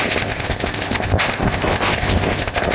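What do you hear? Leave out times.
Harley-Davidson Road Glide CVO's V-twin engine running under way, with heavy wind buffeting the microphone.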